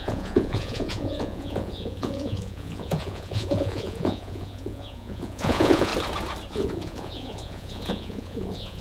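A loft full of domestic Adana pigeons cooing, many low overlapping coos. A short, louder rush of noise comes about five and a half seconds in.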